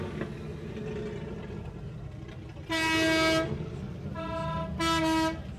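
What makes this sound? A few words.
car horn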